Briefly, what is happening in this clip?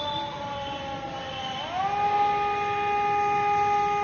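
A siren wailing.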